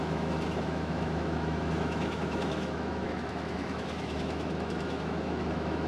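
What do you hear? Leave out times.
Compact diesel tractor engine running under load, driving a Woodland Mills WG24 PTO stump grinder whose cutting wheel is chewing through a stump and brush.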